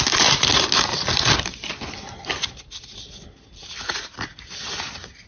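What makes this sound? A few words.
card pack wrapper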